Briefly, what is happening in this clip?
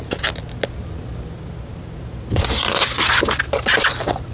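Thick pages of a large hardcover photobook being turned by hand.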